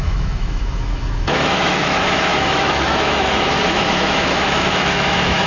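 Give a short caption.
Jeep engine running while driving along a rough rural road, heard from the driver's seat.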